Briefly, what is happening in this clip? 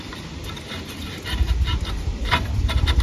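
Scattered light clicks and taps as a homemade steel black-pipe T-handle tool is handled.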